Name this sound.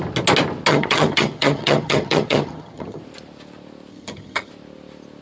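hammer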